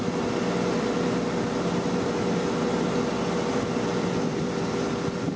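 Steady drone of running machinery, a constant low hum with a higher tone above it that does not change.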